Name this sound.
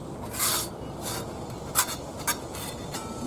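rooster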